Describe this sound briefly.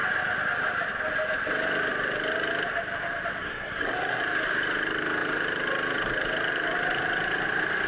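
Go-kart engine heard from the driver's seat while lapping, its revs climbing and falling off again several times as the driver lifts for the corners.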